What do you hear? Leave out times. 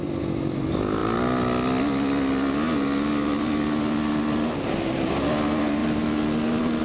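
Dirt bike engine running at a steady, fairly high speed while riding along a trail, the throttle eased off and back on a few times, with a rushing noise of wind and tyres on dirt.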